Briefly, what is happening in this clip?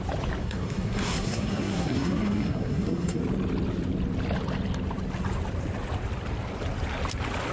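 Small waves washing against shoreline rocks, with wind on the microphone and a low steady hum underneath.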